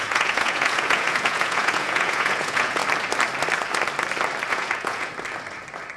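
Audience applauding: many hands clapping together. It is loud through the middle and dies away near the end.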